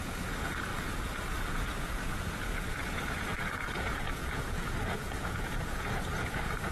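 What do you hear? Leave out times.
Mountain bike rolling over a dirt forest trail: a steady low rumble of wind and handling noise on the bike-mounted camera's microphone, with scattered small clicks and rattles from the bike.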